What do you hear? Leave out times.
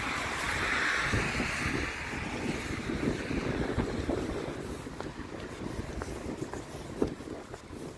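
Wind buffeting a handheld phone's microphone outdoors.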